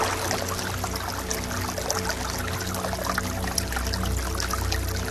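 Small stream trickling and splashing over rocks, a steady bubbling flow, with a faint low steady drone underneath.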